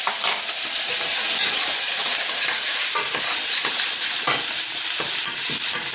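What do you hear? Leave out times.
Diced onion and bacon frying in oil in stainless-steel saucepans, a steady sizzle, while the onion is stirred, with a few light clicks of the utensil against the pan.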